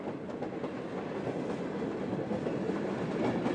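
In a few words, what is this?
steam train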